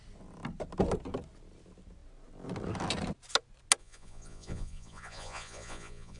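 Kayak paddle strokes in very shallow water: irregular swishes and splashes of the blades, the loudest about two and a half seconds in, with two sharp knocks shortly after.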